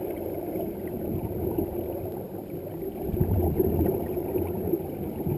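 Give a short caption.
Underwater sound picked up by a camera in a waterproof housing: a steady muffled rumble with bubbling from divers' air.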